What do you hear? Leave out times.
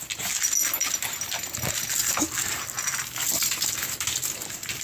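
Dogs panting hard, with irregular scuffling and scraping as they bite and worry a snake on a concrete floor.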